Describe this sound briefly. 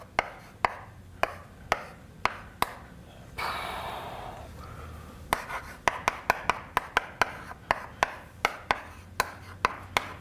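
Chalk writing on a blackboard: a rapid, irregular run of sharp taps as each symbol is struck.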